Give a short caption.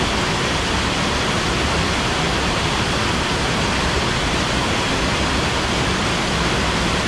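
Waterfall pouring, a steady unbroken rush of falling water.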